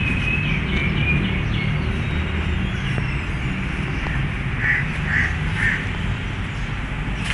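Steady outdoor background rumble, with three short high-pitched animal calls about half a second apart around four and a half seconds in.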